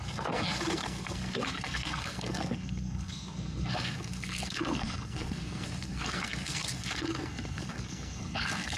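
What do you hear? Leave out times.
Shallow marsh water splashing and sloshing in several short bursts, over a steady low hum.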